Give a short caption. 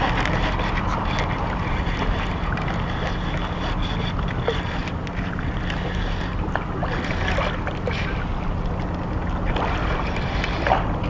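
Steady wind rumble on the microphone with water lapping at the shoreline rocks, and a few faint clicks.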